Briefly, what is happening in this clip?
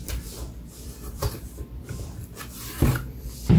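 Running shoes being lifted out of a cardboard box and set down: irregular rustling and knocks against the cardboard.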